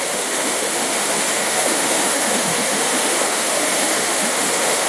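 Shallow river rushing over a stony bed in small rapids: a steady rush of running water.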